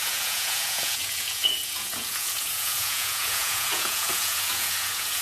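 Large prawns sizzling as they fry in hot oil in a wok, with a spatula scraping and tapping against the pan now and then.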